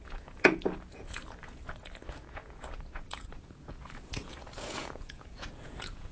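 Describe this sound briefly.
Close-miked eating: a person chewing mouthfuls of biryani rice with wet smacking sounds, while a hand squishes and mixes rice on a steel plate.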